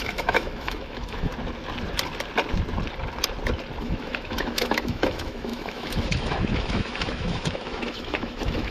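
Mountain bike rattling over rough trail, with irregular clicks and knocks over steady low wind noise on the microphone.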